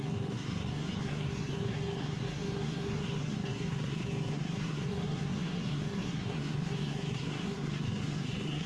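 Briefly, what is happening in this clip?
An engine running loud and steady at a constant speed.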